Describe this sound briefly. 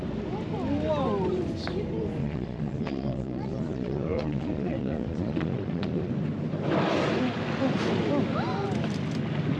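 Boat engine running steadily under wind buffeting the microphone and the wash of choppy sea, with faint voices in the background.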